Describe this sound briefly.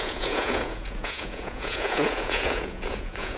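A person slurping instant noodle soup and chewing. Wet mouth clicks run throughout.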